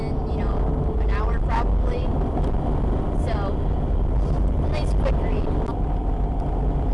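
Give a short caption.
Loud, steady rumble of a moving car's road and engine noise heard from inside the cabin, with a person's voice talking under it and drowned out.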